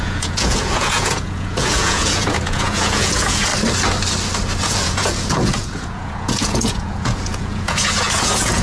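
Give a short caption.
Trash being rummaged in a dumpster: cardboard, styrofoam and plastic scraping, rustling and knocking as a gloved hand and a wooden-handled hook stick shift them.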